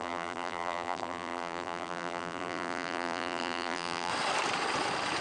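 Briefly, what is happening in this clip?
Small motorcycle riding over a loose gravel dirt track.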